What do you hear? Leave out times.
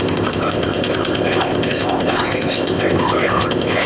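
Two-stroke chainsaw engine running steadily for the whole stretch, with people's voices over it in several places.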